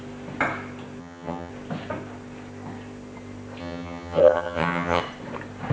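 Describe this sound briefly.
Knocks and rubbing of a camcorder being handled and moved about, over a steady low hum.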